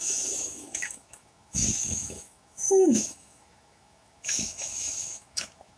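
A person breathing through the nose while chewing food, in several short hissy breaths. About two and a half seconds in comes one louder, short squeaky sound that falls in pitch.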